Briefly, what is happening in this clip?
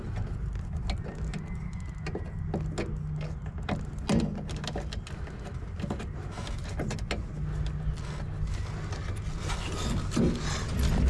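Scattered clicks, taps and clatter of hands working with tools and small parts, over a steady low mechanical hum.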